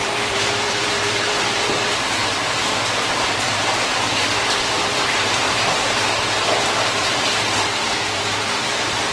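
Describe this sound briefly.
Steady rush of running water over a low machine hum.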